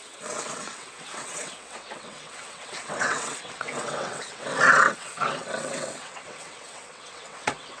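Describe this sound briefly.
American bulldog puppies play-fighting, growling in uneven short bursts.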